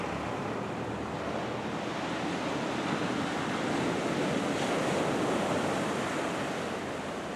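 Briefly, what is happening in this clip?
Heavy ocean surf from a typhoon swell.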